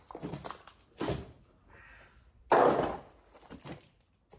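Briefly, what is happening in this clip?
A shovel scraping wet manure off a concrete floor and tipping loads into a metal wheelbarrow: a series of sharp thuds with fainter scrapes between.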